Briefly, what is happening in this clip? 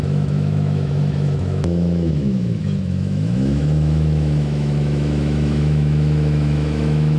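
Turbocharged Honda S2000 engine idling loudly, its revs rising and falling a few times as the car is driven down off a trailer.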